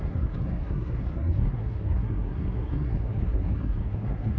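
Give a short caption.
Steady low road and engine rumble heard from inside a moving car's cabin.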